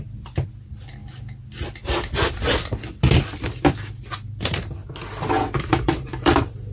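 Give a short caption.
Rotary cutter rolling through leather along an acrylic ruler.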